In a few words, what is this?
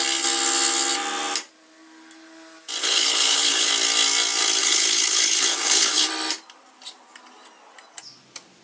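scroll saw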